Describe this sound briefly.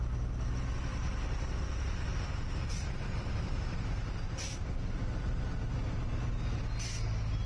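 Heavy truck's diesel engine running steadily under way, with four short hisses of air from its air-brake system.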